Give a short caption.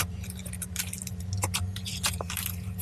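Clear liquid-glass slime mixed with metal foil flakes being stretched and pressed by hand, giving off many small irregular sticky clicks and crackles. A steady low hum lies underneath.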